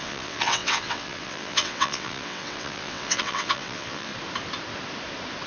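Scattered metal clinks and small knocks of parts being handled while a Skottle camp grill is put together, over a steady rushing background noise.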